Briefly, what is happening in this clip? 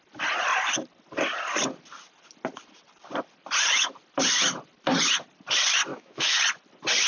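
Repeated rubbing strokes over a fabric-covered plywood panel as glue is worked into the fabric and the excess wiped off.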